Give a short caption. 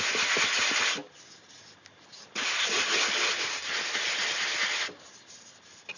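Dry, dust-coated hands rubbing and brushing over a drying mud ball: a hiss of skin and fine dust on the hardened soil surface in four long strokes with short pauses between. This is the dusting stage that begins the polish of a hikaru dorodango.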